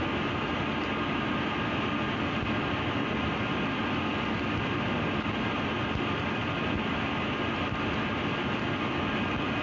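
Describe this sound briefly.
Arc welding on a steel tea-factory CTC roller: a steady, unbroken crackle from the welding arc over a continuous machine hum.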